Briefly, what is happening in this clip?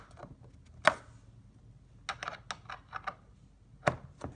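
Irregular clicks and knocks of a hand screwdriver tightening screws into an IKEA Malm bed frame's height-adjustment fittings.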